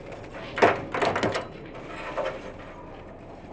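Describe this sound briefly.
Metal clanking and rattling as the parts of a steel-drum barbecue are handled and fitted together: the wire-mesh basket, the crank-turned spit rod and the barrel itself. Irregular knocks and scrapes, a few sharper strikes among them.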